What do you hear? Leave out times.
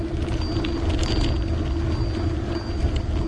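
Riding noise of a bicycle on the road.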